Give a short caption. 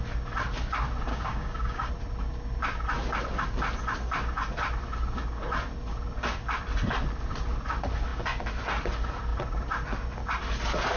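Cats moving about a room: scattered light clicks, taps and rustles over a steady low hum.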